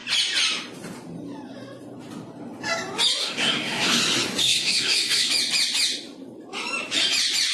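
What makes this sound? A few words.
parakeet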